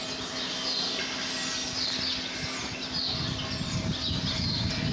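A bird calling in the background: a short, high, falling chirp repeated about once a second over a faint steady hum. From about three and a half seconds in, a louder low rustling rumble takes over.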